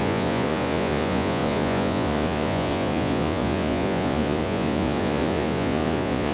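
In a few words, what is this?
river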